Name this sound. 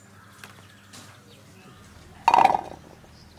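crow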